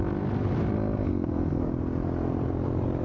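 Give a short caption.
Suzuki DR-Z400SM supermoto's single-cylinder four-stroke engine under way on the road.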